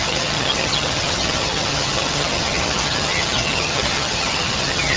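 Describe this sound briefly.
Steady outdoor background noise by a lake, with faint, short bird chirps scattered through.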